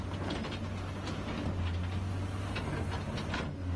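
Large Caterpillar hydraulic excavator's diesel engine running with a steady low drone, with several sharp knocks and clatters as its bucket handles broken rock and concrete.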